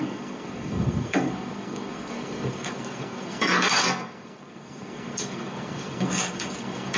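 Metal tool clinking against an exothermic welding mold, with light clicks and one louder metallic clatter about three and a half seconds in.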